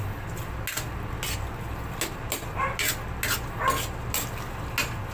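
Metal ladle knocking and scraping against a stainless-steel wok of thick stew as it is stirred: short, sharp clinks at irregular intervals, about nine in all, over a low steady hum.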